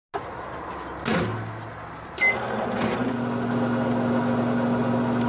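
Microwave oven being started: a sharp clunk about half a second in, a short beep about a second later, then the oven runs with a steady hum.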